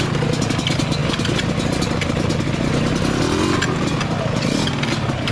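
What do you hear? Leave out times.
Off-road motorcycle engine running at low speed, the revs rising and falling, with clattering and knocks as the bike rides over loose rocks.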